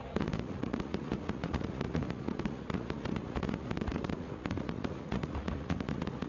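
Aerial fireworks going off in a dense barrage: a rapid run of sharp bangs and cracks, several a second, thinning out near the end.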